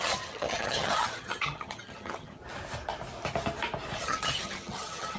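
A small cardboard box being handled and opened by hand: light scrapes, taps and rustles of the cardboard flaps and lid, dying away near the end.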